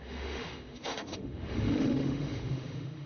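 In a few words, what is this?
hand tools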